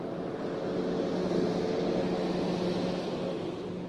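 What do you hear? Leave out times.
Diesel engines of a JCB wheel loader and a farm tractor running as they work a maize silage clamp, a steady machine drone with a low hum.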